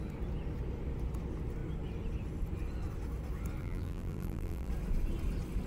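Steady low rumble of wind on the microphone, with a few faint bird chirps over it.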